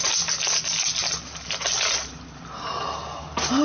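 Gift wrapping crinkling and tearing as a small package is unwrapped, for about two seconds. Near the end a woman's voice breaks in with a long, wavering excited exclamation.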